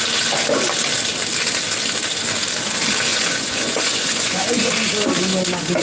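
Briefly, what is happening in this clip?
Food sizzling in a pan as a steady hiss, with a few sharp clicks of a utensil against the pan as it is stirred.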